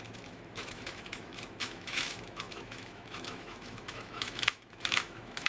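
Scissors cutting a sheet of clear plastic wrapping film, in irregular snips with a few louder ones, the film rustling between them.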